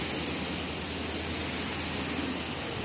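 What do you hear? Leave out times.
Lockheed C-130 Hercules passing overhead.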